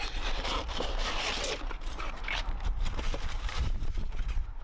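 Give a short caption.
Clear plastic wrapping and brown packing paper crinkling and rustling as a boxed marine water heater (calorifier) is unpacked and lifted out of its cardboard box, over a steady low rumble.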